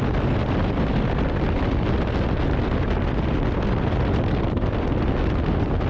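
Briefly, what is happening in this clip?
Steady wind rush buffeting the microphone of a Can-Am Ryker 900 three-wheeled motorcycle riding at speed, with vehicle and road noise underneath.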